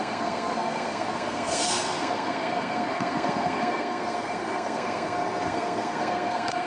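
Class 66 diesel locomotive running as it approaches, a steady hum with a high held tone over it. A short hiss comes about two seconds in, and a sharp click near the end.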